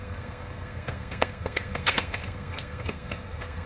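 A tarot card deck being shuffled by hand: a run of quick, dry card snaps and flicks that starts about a second in and is busiest around the middle.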